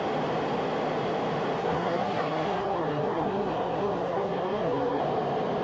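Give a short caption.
Steady cabin noise of a Boeing 737 airliner at cruise altitude.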